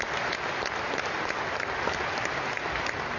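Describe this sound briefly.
Audience applauding after a marching band performance.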